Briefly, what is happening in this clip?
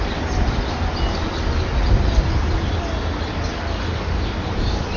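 A diesel locomotive approaching slowly, its engine a low steady rumble mixed with wind buffeting the microphone.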